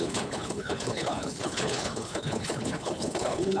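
Indistinct voices of several people talking, with frequent sharp clicks throughout.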